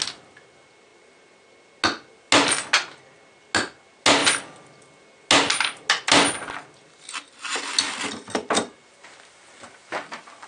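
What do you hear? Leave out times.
Hammer blows on a steel punch held in a holed metal block on a wooden bench: about a dozen sharp metal strikes with a brief ring, at uneven intervals and some in quick runs. After them come fainter clinks and rattling as the tools are handled.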